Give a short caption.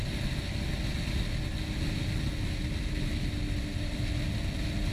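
A vehicle engine running at cruising speed, its pitch drifting slowly up and down, under heavy low rumbling wind and road noise.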